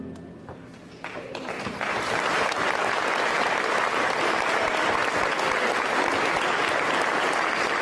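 Audience applauding after a brief hush: clapping starts about a second in and swells within a second or so into steady, dense applause.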